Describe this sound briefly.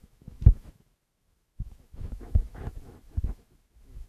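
Handling noise on a phone's microphone: irregular low thumps, knocks and rubbing as the phone is held and tapped while drawing.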